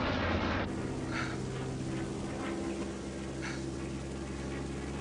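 Propeller-driven piston aircraft engines running loud, cutting off suddenly about half a second in to a quieter, steady engine drone heard from inside the cockpit, with a few faint short chirps.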